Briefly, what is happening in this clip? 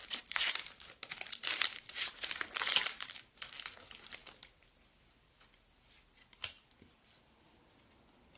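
Foil Pokémon TCG booster-pack wrapper crinkling and tearing as the pack is opened.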